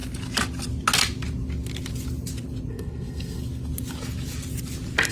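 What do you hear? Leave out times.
Trading cards and their holders being handled on a table.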